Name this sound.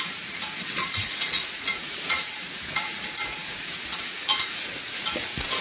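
bell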